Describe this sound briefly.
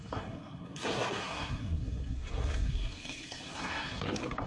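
Water splashing and running off a cast net as it is hauled up out of the river beside a kayak.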